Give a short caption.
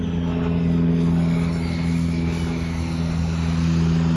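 StinGR electric motor and 28x13 propeller of a 104-inch Extreme Flight Laser RC plane, a steady hum as it flies a circuit.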